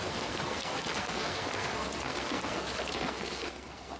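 Zebra hooves splashing and sloshing through shallow, muddy water: many small overlapping splashes that thin out and grow quieter about three and a half seconds in.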